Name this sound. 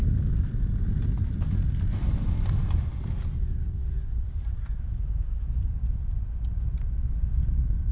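wind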